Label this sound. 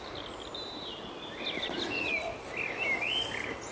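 dog digging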